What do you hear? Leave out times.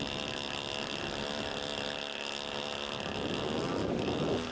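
Radio-controlled MXS aerobatic model airplane flying, its motor and propeller note rising and falling with throttle.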